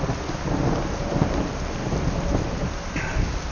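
Heavy rain falling, with an uneven low rumble that swells in shortly after the start and carries on underneath.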